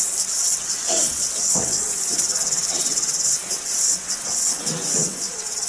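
A steady, high-pitched buzz, pulsing rapidly and evenly, with a few faint low sounds beneath it.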